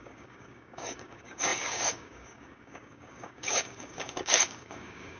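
Thin book pages being handled and torn by hand: several short paper rustles and rips, the longest about one and a half seconds in.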